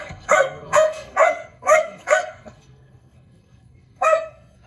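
A small dog barking: a quick run of six barks, about two a second, then a pause of over a second and one more bark near the end.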